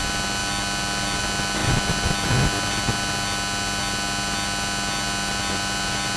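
Steady electrical mains hum with several steady tones over a background hiss, picked up by the recording microphone. There is a faint, brief voice-like murmur about one and a half to two seconds in.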